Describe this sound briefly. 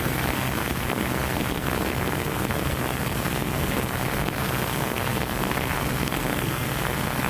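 Tarot 680 Pro hexacopter's six electric motors and propellers in flight.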